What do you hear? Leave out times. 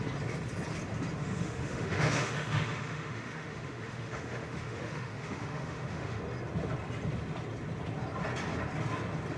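Freight train of tank cars rolling past, a steady rumble with the clickety-clack of wheels over rail joints, heard from inside a parked vehicle.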